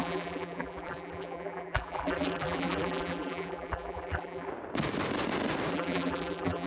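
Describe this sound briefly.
Aerial fireworks shells launching and bursting in rapid succession, with bangs and crackling.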